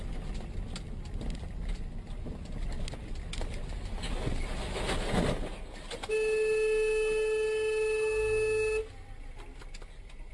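Road and engine noise of a moving car, then about six seconds in a car horn sounds one steady note, held for nearly three seconds before cutting off sharply.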